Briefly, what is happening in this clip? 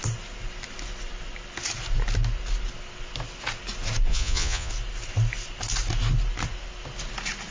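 Hockey trading cards and their plastic pack wrappers being handled: scattered small clicks and rustles as cards are flicked through and laid down.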